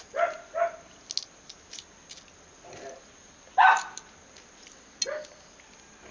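A dog barking in short separate barks, about five times, the one about three and a half seconds in much louder than the rest.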